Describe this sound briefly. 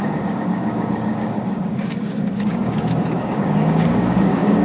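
Scania K113 coach's 11-litre straight-six diesel heard from inside the passenger cabin while driving.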